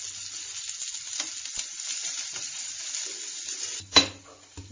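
Chopped onions sizzling steadily in hot mustard oil in a steel kadhai, with a few sharp pops. About four seconds in the sizzle drops away suddenly and a metal ladle strikes the pan once, loudly, as stirring begins.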